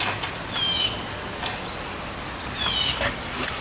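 A bird calling: a short, falling whistle, heard twice about two seconds apart. A few faint clicks near the end.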